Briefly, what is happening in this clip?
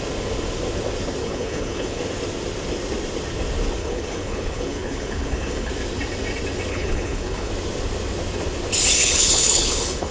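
A string of BNSF diesel locomotives rolling past close by: a steady low engine rumble with the sound of wheels on the rails.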